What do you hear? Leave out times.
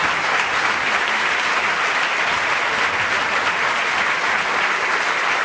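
Steady, unbroken applause from a chamber full of standing deputies clapping.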